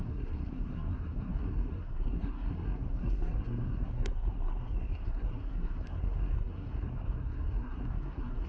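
Car driving along, heard from inside the cabin: a steady low rumble of road and engine noise. There is a single faint click about four seconds in.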